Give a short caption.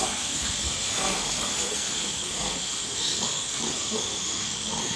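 Pigs grunting and shuffling in a pen.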